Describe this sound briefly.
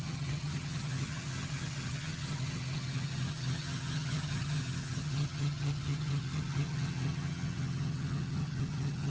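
Suzuki GSR 750's inline-four engine idling steadily through a Yoshimura aftermarket exhaust.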